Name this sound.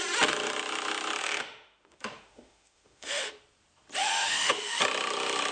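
cordless drill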